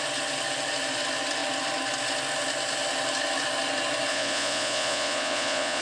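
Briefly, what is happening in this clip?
Harbor Freight 7x10 mini lathe running, its boring bar cutting the inside of a PVC pipe: a steady motor hum with the hiss of the cut.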